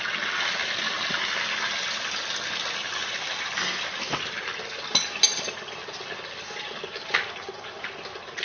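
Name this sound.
water pipe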